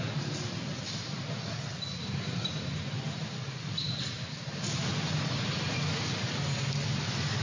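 A steady low rumble that grows a little louder about four and a half seconds in, with a few brief faint squeaks of a marker writing on a whiteboard around one and a half and three and a half seconds in.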